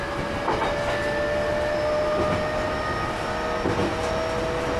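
Interior running noise of a JR East E233-series electric train's motor car under way, with its air conditioning on. A thin motor whine slowly rises in pitch over the steady rolling noise, and the wheels click over rail joints three times, about every second and a half.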